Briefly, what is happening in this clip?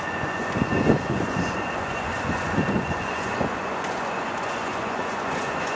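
Steady outdoor city background noise, an even rushing hiss with a faint constant high whine running through it.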